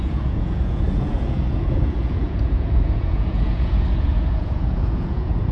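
Steady low rumble of distant engine noise, from vehicles and an aircraft passing over.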